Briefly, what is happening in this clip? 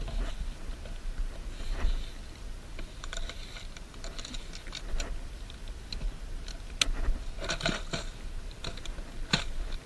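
Scattered small clicks and rattles of fishing gear being handled in a plastic kayak, including a plastic tackle box of jig lures.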